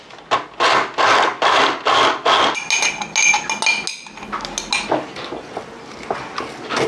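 Metal spoon scraping and pressing blended onion against a stainless steel mesh sieve, about five quick scraping strokes followed by light metallic clinks and another stroke near the end, squeezing the juice out of the onion.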